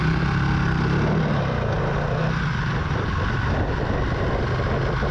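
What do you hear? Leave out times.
Archive AM60 125cc single-cylinder motorcycle engine running while riding at town speeds, its note rising and falling with the throttle and gear changes.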